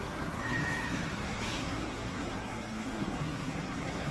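Helicopter hovering low, its rotors and turbine giving a steady, loud rumbling noise with a thin steady whine above it, as its downwash dries the wet cricket pitch.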